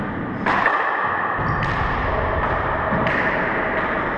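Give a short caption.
Rubber handball being struck by hand and rebounding off the walls and floor of an enclosed four-wall court: several sharp, echoing smacks.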